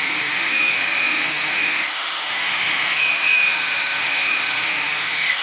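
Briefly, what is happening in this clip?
Angle grinder with an abrasive disc grinding a steel knife blank: a steady motor whine under the harsh hiss of the disc on steel.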